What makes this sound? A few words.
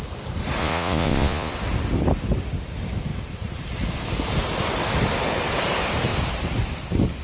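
wind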